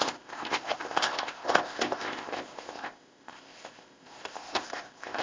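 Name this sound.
paper bag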